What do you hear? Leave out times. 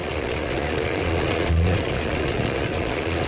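Steady rain hiss.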